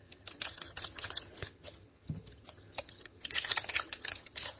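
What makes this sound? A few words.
pack wrapper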